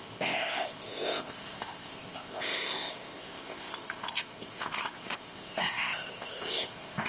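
Scattered sharp clicks and short rustling knocks as snail shells and a clay pot lid are handled, over a steady high-pitched insect drone.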